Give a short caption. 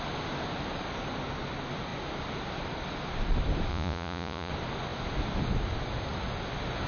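Strong wind howling across the microphone: a continuous rushing noise.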